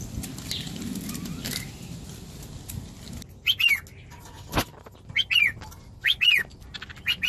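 Caged pet parrots chirping: a run of short, loud chirps that slide down in pitch, about one a second, starting about halfway through, with a single sharp click among them. Before the chirps, only faint rustling.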